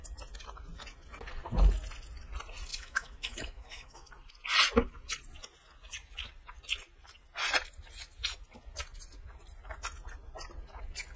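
Two people eating instant noodles straight from their plates without using their hands: close-up chewing and slurping, with many short wet clicks and smacks and a few longer slurps, the loudest about four and a half seconds in.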